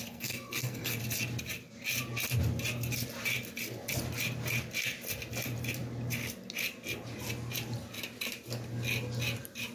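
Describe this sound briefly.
Knife blade scraping the scales off a whole mojarra on a plastic cutting board.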